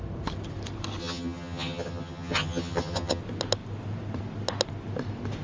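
Footsteps crunching over grit and debris on a concrete floor: irregular sharp clicks and scrapes, with a few short ringing clinks among them.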